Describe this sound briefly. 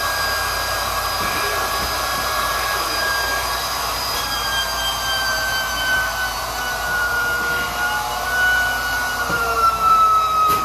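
Small portable electric air pump running steadily with a high whine, inflating an inflatable kayak.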